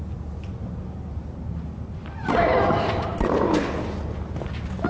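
Tennis ball struck by rackets: a hush for the first half, then the serve about two and a half seconds in and the return just under a second later, each a sharp crack.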